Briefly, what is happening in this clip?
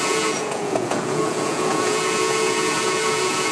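Miniature live-steam locomotive's chime whistle sounding a chord in blasts: two long, a short one.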